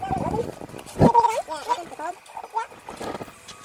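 Indistinct voice sounds with no clear words, broken by a sharp knock about a second in.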